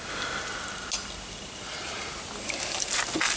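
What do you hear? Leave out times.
Small clicks and taps of needle-nose pliers and a brass air-line fitting being handled.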